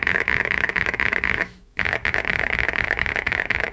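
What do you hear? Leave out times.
Typing on a Cidoo ABM081 Stellar mechanical keyboard: factory-lubed Cidoo Carda linear switches under MDA PBT keycaps in a foam-packed, gasket-mounted plastic case.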